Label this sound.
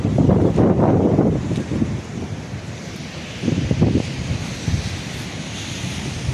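wind and surf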